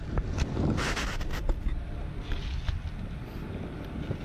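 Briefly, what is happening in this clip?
Wind buffeting the microphone of a bicycle's handlebar camera while riding, with road and tyre rumble underneath.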